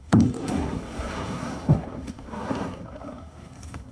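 Hollow plastic kayak being handled on a muddy bank: a loud knock a moment in and a second about two seconds in, with scraping and rustling as the hull is dragged and pushed over the ground.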